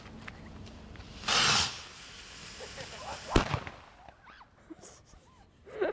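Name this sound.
firework rocket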